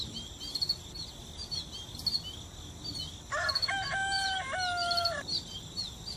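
Rural farmyard ambience: small birds chirping over and over above a steady high insect drone, with a rooster crowing once for about two seconds midway.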